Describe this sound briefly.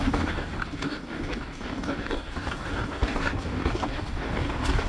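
Nukeproof Giga mountain bike riding rough singletrack: a steady low rumble of tyres and wind on the action camera's microphone, with a constant irregular clatter of clicks and knocks from the bike rattling over roots and rocks.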